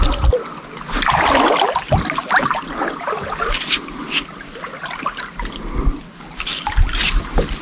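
Shallow river water trickling and splashing lightly, with scattered small knocks and clicks from a kayak and paddle being handled. It is loudest about a second in.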